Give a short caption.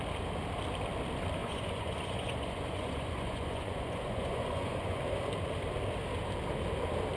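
Steady wash of river water lapping and gurgling against a kayak's plastic hull as it moves through light chop.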